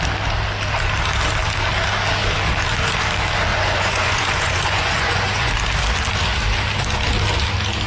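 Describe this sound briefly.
Model train running past close by, its wheels rattling and clicking on the track over a steady hum.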